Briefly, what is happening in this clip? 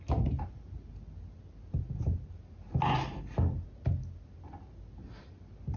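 Kitchen knife slicing cherry tomatoes on a wooden chopping board: a string of short knocks as the blade cuts through and taps the board, unevenly spaced with short pauses.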